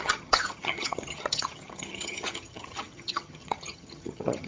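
A mouthful of manti, a steamed meat dumpling, chewed close to the microphone: many short, soft mouth clicks and smacks in quick, irregular succession.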